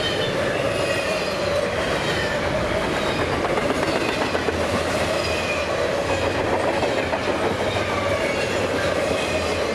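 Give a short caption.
Loaded double-stack intermodal well cars rolling past close by: a steady, loud rumble and clatter of steel wheels on rail, with a ringing tone and repeated high squeals from the wheels.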